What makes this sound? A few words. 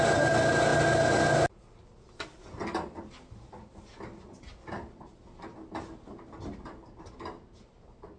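carpet extractor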